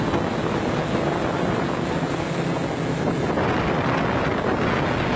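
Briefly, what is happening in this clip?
Camera-carrying RC helicopter's motor and rotor running steadily, heard from on board.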